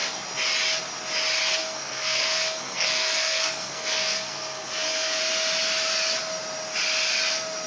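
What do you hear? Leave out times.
Vacuum cleaner running with a steady motor whine.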